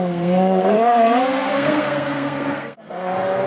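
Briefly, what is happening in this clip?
Rally car engines revving hard across three short passes, their pitch repeatedly climbing and dropping with gear changes and lifts off the throttle.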